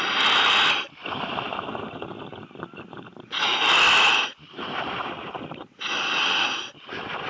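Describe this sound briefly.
A diver breathing through a demand regulator, heard over the dive communications line.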